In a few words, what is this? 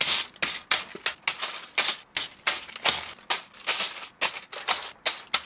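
plastic bricks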